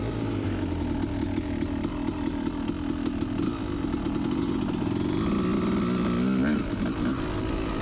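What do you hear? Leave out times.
Yamaha YZ250 two-stroke single-cylinder dirt bike engine being ridden hard, revving up and dropping back again and again as the rider works the throttle and gears.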